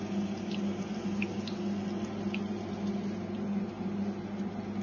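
Garlic cloves frying gently in a shallow layer of oil in a frying pan: a few small, scattered sizzling pops over a steady low hum.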